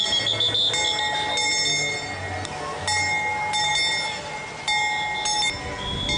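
Trackless parade road train passing, sounding repeated bell-like ringing tones in spells of about a second, over street crowd noise.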